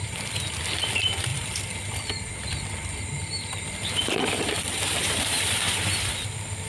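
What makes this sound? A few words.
air rifle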